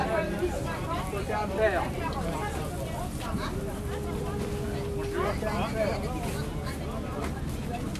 Belleville, Paris, France - Soundwalk through Pere-Lachaise Market
Soundwalk through Pere-Lachaise Market at Ménilmontant, Paris.
Zoom H4n